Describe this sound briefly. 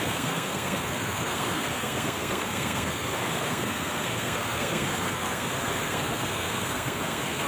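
Loud, steady din of textile mill machinery: an even rushing noise with no distinct beats and no breaks.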